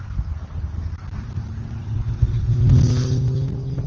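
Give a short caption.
Road traffic passing in waves of low rumble.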